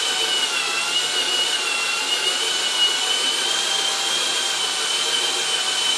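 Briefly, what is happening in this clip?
Cordless drill spinning a Lisle 15000 cylinder hone inside the bore of a 12 hp Briggs & Stratton engine, honing the cylinder oversize.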